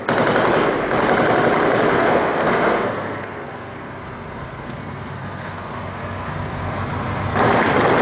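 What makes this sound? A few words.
gunfire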